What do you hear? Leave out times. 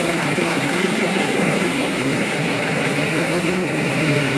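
Model alpha-type Stirling engine running steadily, a mechanical hum whose pitch wanders a little, over the steady hiss of its alcohol burner.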